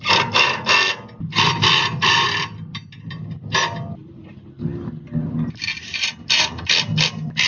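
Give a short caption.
Hand-tool work on the concrete mixer's metal parts: short mechanical strokes in groups of two to five with pauses between, over a low steady hum.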